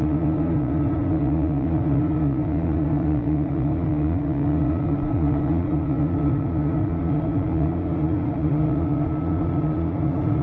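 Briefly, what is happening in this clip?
Cabin noise of an Airbus A330-243 in its climb after takeoff: a steady drone from its Rolls-Royce Trent 772B turbofans and the airflow.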